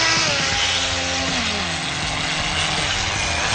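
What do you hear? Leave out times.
Pro Boat 17-inch Lucas Oil RC boat's electric motor and propeller whining at speed over the water.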